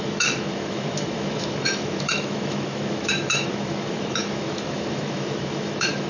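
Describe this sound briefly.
Metal spoon and fork clinking and scraping against a ceramic plate while eating rice and curry. There are about a dozen sharp clinks at irregular intervals.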